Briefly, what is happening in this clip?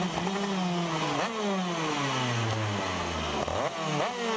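Onboard sound of a TM KZ10 125cc two-stroke shifter kart engine at racing speed, its revs rising and falling over and over.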